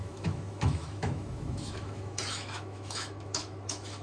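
A spoon knocking and scraping against a cooking pot as food is stirred: a string of short clinks and knocks with a longer scrape about halfway through.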